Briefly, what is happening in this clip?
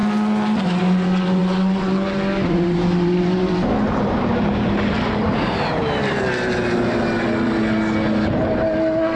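Race cars running hard past the trackside fence, their engine notes climbing and dropping in steps through the gear changes.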